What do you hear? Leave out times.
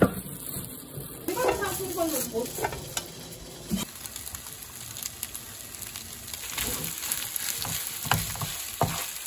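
Kitchen cooking sounds over several short cut clips: food sizzling in a pan as it is stirred, with many small clicks of a utensil.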